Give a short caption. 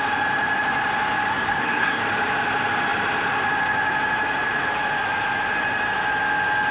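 GIDUE MASTER Combat flexographic label press running: a steady mechanical hum with a constant high whine that holds at one pitch throughout.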